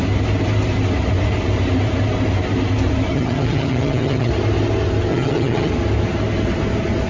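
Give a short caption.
Combine harvester running under load while cutting wheat, heard from inside the cab: a steady low drone of engine and threshing machinery.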